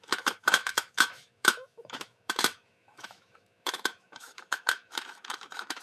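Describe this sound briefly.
Clay sticks being laid one by one into a steel plate, clicking and clattering against the metal and against each other in bursts, with short quiet gaps between.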